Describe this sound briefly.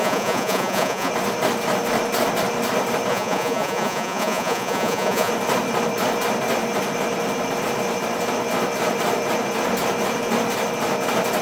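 Ridgid K-50 sectional drain machine running steadily, its electric motor humming under a fast rattle from the spinning cable as it is fed into a floor drain blocked by roots.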